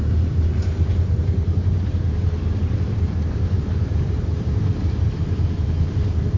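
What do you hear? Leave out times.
Diesel locomotive running, heard from inside the cab: a steady low engine drone with the wheels rumbling on the rails.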